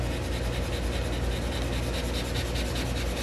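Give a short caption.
Black colored pencil (pencil crayon) shading on paper with light, quick back-and-forth strokes: a soft, steady scratching.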